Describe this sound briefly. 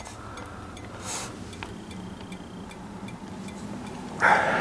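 Handling and movement noises.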